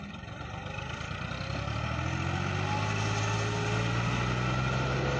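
Massey Ferguson 375 tractor's four-cylinder diesel engine working hard while hauling an overloaded trolley up a climb. Its steady note grows louder and rises slightly in pitch as it approaches.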